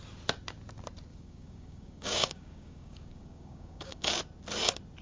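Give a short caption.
Tamron 28-75mm f/2.8 zoom lens on a Nikon D700 autofocusing, its focus drive giving several short whirring bursts, a noisy grinding from a slow, well-worn lens.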